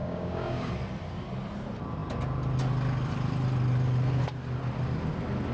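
A motor vehicle engine running steadily at idle. A few light clicks come in the middle, and one sharp click about four seconds in.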